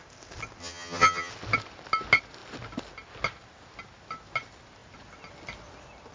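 Gear on a backpack clinking with the wearer's steps: about a dozen light, irregular metallic clinks, densest in the first half and thinning out toward the end.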